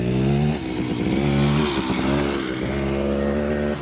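Dirt bike engine revving hard as it rides up the dirt track and passes close. Its pitch climbs and drops back a few times as the rider shifts up, and it grows louder as the bike approaches.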